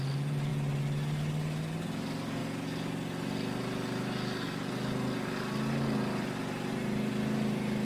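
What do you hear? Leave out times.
Car engine running at a fairly steady pitch with small rises and dips, heard from inside the cabin while driving on an ice track.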